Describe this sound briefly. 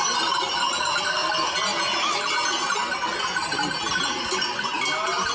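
A large flock of belled sheep: many metal sheep bells clanging and jangling continuously as the animals mill about.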